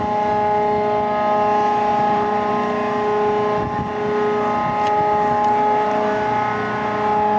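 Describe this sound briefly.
Crane and winch machinery of the grab dredger Gosho running, a steady hum of several held tones, while its giant grab bucket is worked at the water surface.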